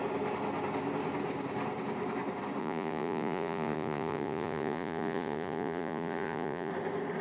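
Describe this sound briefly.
Tractor engine running steadily under load, driving an FAE stone crusher whose rotor clatters continuously as it crushes the stones of a farm track.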